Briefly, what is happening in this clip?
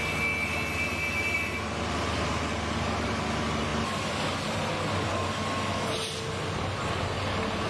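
Heavy diesel engines running steadily, an excavator's among them.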